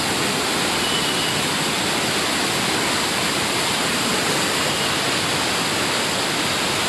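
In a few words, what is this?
flooding river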